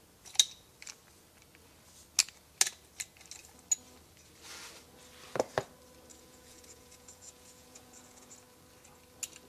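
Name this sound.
ratchet wrench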